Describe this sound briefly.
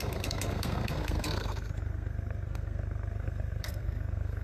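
Two-stroke Stihl chainsaw being started.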